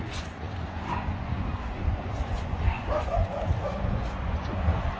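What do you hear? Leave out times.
A dog barking and yipping faintly a few times over a low, uneven rumble.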